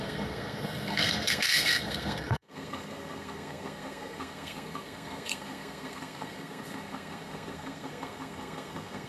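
A brief metallic clatter about one and a half seconds in, ending in a sharp click and an abrupt cut, over a steady background hum. After the cut the hum carries on more quietly, with a couple of faint light taps.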